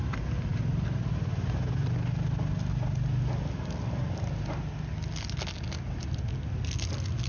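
Handling noises while a Zippo lighter is picked up and shown: a few light clicks, then two short crackly rustles, the second near the end. A steady low hum runs underneath.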